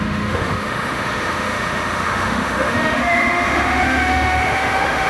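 ATV engine running as the quad drives along a dirt track, with a thin steady whine joining about three seconds in.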